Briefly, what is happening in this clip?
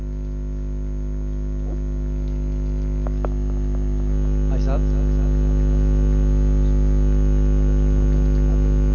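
Electrical mains hum from the sound system.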